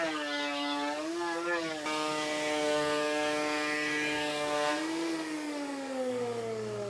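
Electric hand planer cutting along a timber beam: the motor's high whine dips and recovers in pitch under load, holds steady, then falls away as the motor winds down a little after five seconds in.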